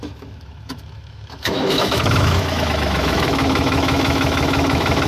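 New Holland 5500 tractor's diesel engine starting: a couple of clicks, then about two seconds in it catches with a low rumble and settles into steady idling.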